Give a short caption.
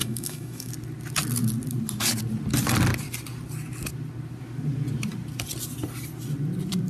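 Hands handling pieces of corrugated cardboard and pushing a thin stick through cardboard discs: scattered rustles, scrapes and sharp clicks.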